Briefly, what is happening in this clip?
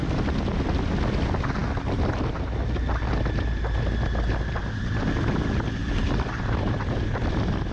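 Triumph Speed Triple 1050's three-cylinder engine running on the move, heard from the rider's seat over wind noise.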